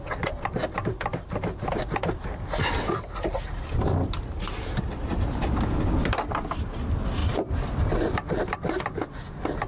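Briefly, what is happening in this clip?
Hand tools working on metal engine parts: a long run of uneven clicks, knocks and scrapes, with some quicker rattling stretches.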